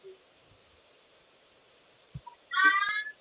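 A short, high-pitched animal cry, slightly rising, about three seconds in, after a few seconds of quiet.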